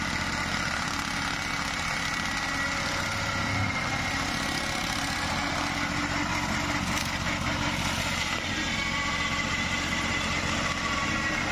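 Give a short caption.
Engine of a small home-built ride-on tractor running steadily while its front-mounted cutter mows through brush.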